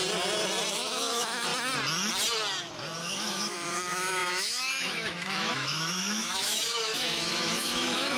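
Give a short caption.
Small two-stroke gas engines of fifth-scale RC racing trucks revving up and down, several overlapping, their pitch rising and falling as throttle is applied and released.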